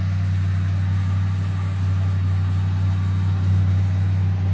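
Pickup truck engine idling steadily with an even low hum.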